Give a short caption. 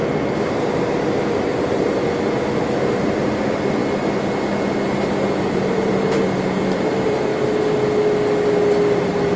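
Steady cabin noise inside an Airbus A318 airliner heard from a window seat beside the wing: engine drone and airflow hiss with a low hum and a higher whine.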